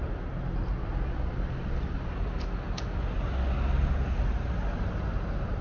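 Road traffic noise on a city street: a steady rumble of cars, swelling as one passes close about three and a half seconds in, with two short clicks about two and a half seconds in.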